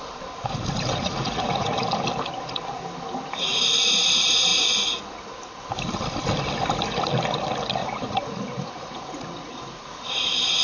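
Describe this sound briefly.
Scuba diver breathing through a regulator.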